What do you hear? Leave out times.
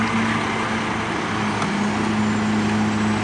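Garbage truck at work.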